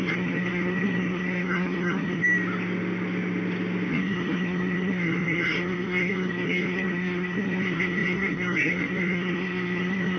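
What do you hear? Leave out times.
Scattered short bird calls and chirps, some in quick runs of repeated notes, over a steady low hum.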